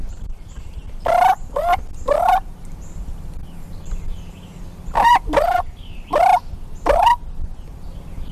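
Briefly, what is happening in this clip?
Wild turkey toms gobbling, about a dozen loud gobbles coming in bunches of two to four in quick succession. A steady low rumble runs beneath them.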